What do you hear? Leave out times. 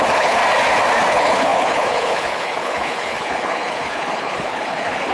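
Shatabdi Express passenger coaches rushing past at speed.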